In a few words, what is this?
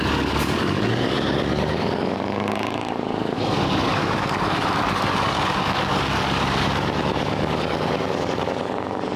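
truck engine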